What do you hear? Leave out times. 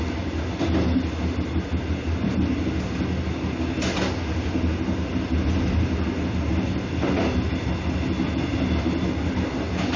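Passenger train running along the track, heard from its rear end.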